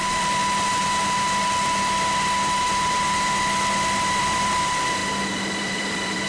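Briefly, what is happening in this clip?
Helicopter cabin noise: a steady turbine whine and rotor din.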